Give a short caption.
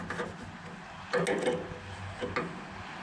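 Steel combination wrench clicking and knocking against a bolt head and the surrounding metal while a bolt is loosened. There are about seven separate clicks.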